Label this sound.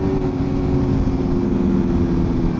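motorcycle engine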